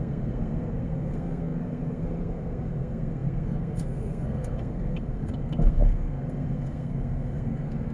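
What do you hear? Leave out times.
A car driving along a highway, heard from inside the cabin: a steady low rumble of tyres and engine.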